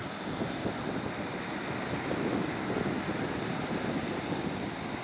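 Small waves breaking and washing up on a sandy beach: a steady rushing surf noise that swells a little around the middle.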